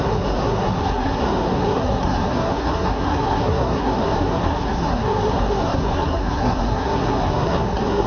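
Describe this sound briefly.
Single-engine Cessna's piston engine and propeller running steadily in flight, heard loud inside the cabin as an even drone with a constant pitch.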